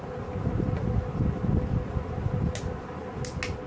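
Plastic TV remote case being pried open at its side clips: handling scrapes and three sharp plastic clicks about two and a half seconds in as the latches let go, over a steady hum.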